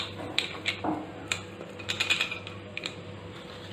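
Small stainless steel mixer-grinder jar knocked and tapped against a bowl's rim to empty out ground peanuts: a run of irregular light clicks and taps.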